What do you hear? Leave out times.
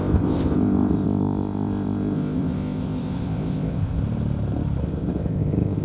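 Yamaha WR155R's single-cylinder engine heard onboard while riding.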